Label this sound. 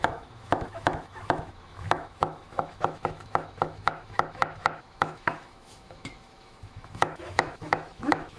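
knife chopping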